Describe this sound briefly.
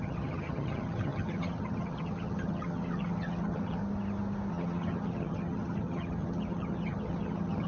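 A flock of white broiler chickens clucking and calling continuously over a steady low hum from the poultry house's large ventilation fans.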